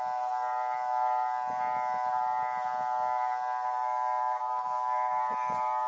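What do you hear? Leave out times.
Motorised sprayer running at a steady speed, a loud even hum with a high-pitched ring, as it pumps foliar spray out through a hand lance.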